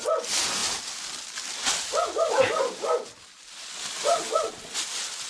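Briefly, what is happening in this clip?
A dog yipping and whining in about six quick runs of short high notes.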